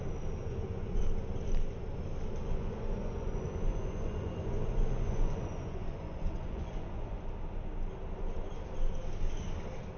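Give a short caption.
MAN A22 city bus running.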